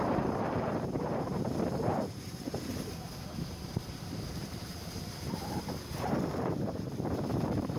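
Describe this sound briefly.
Wind rushing on the microphone over the road noise of a vehicle driving slowly on a wet dirt road.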